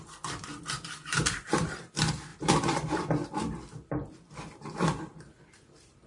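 Kitchen knife cutting through a thawed Alaska pollock's head on a wooden cutting board: a run of irregular cutting strokes, with the blade knocking on the wood, dying away near the end.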